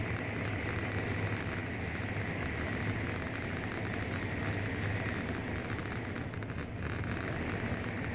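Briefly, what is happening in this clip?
Running noise of an N700 series Shinkansen at speed heard inside the passenger cabin: a loud, steady rumble with a strong low hum. The train is in a tunnel.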